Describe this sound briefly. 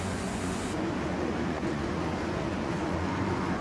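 Steady city street traffic noise.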